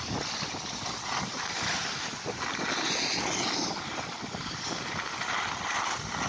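Skis sliding and scraping over packed snow on a downhill run, mixed with wind buffeting the microphone; the hiss grows louder for about a second, two and a half seconds in.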